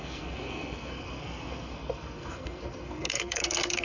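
Thin plastic water bottle crackling in a quick run of sharp clicks near the end as it is squeezed and handled, over a steady low rumble.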